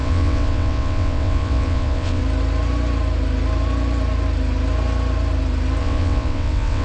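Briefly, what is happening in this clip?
Air-cooled Porsche 911 flat-six with Bosch CIS K-Jetronic injection starting.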